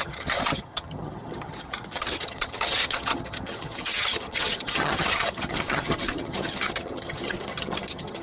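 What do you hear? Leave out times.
Irregular scraping, rustling and clicking as vinyl wrap film is handled and worked onto a car roof.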